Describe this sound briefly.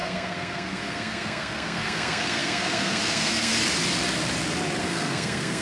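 Several short-track racing motorcycles running hard around an indoor dirt oval. Their engine notes overlap and rise and fall as the bikes pass and go into the turns.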